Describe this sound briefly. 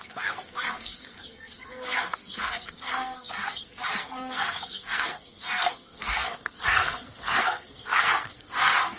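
A goat being milked by hand.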